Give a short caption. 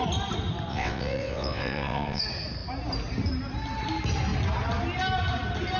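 A basketball being dribbled and bouncing on a hardwood gym floor during a game, with players' voices calling out, echoing in a large hall.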